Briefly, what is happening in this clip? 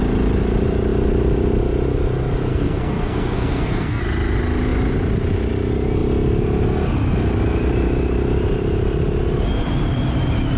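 BMW G650 Xcountry's single-cylinder engine running on the move.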